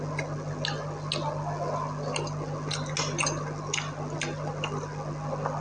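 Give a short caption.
Close-miked hand-eating sounds.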